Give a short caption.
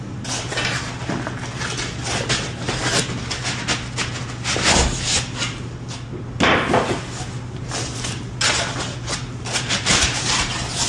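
Cardboard box and white foam packing inserts being handled during unboxing: irregular rustling and scraping, with three sharp knocks on a hard counter.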